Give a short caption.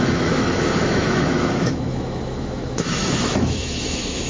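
Electric commuter train standing at a platform, its on-board equipment running with a steady hum and hiss.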